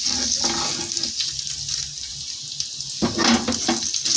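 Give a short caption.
Bacon sizzling in a hot grill pan, with scrapes and knocks of a spatula against the pan as the pieces are lifted out.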